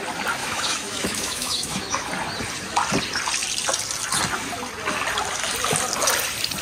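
Floodwater trickling and lapping softly around a small boat being paddled through it, with scattered small splashes and drips.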